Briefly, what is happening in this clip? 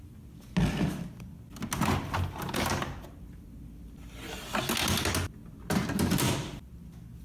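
Handling noises from a plastic food container being put into a refrigerator and the fridge door being moved.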